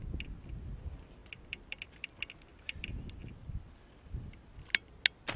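Footsteps walking across grass, heard as dull low thuds, with a few sharp clicks near the end.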